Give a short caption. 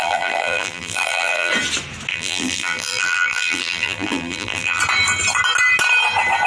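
Small stainless steel bowl clinking, scraping and ringing on a concrete floor as a dog paws and pushes it about, in repeated bouts with short pauses between.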